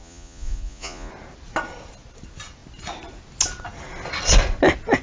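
A wooden spoon scraping scrambled eggs out of a nonstick skillet onto a plate, with scattered light clinks and knocks of pan against plate, some briefly ringing. There is a sharper clink past the middle, and near the end a heavier knock and clatter of cookware.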